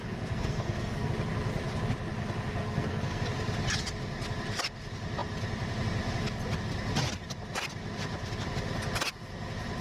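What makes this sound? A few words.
scissor lift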